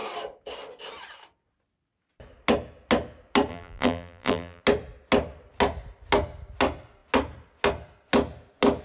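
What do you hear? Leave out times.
A cordless drill with an auger bit boring through a ledger board into a log wall, running in two stretches with its motor pitch wavering under load.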